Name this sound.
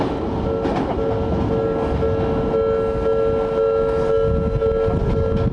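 crossing bell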